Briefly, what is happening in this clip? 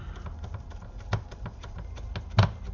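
Precision screwdriver unscrewing screws from a laptop's plastic bottom case: scattered light clicks and taps.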